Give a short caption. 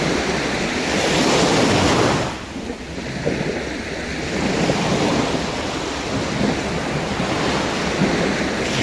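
Small waves breaking and washing up a sandy shore.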